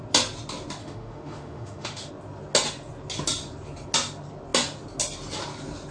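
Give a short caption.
Cooking utensil stirring and scraping in a pot, with irregular clanks and knocks against the pot's sides throughout.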